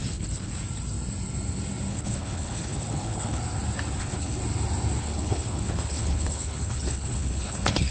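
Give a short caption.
RC scale crawler truck creeping over creek rocks, its electric motor and drivetrain giving a low, uneven hum that swells and eases with the throttle.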